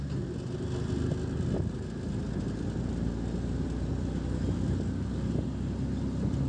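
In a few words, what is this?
auto-rickshaw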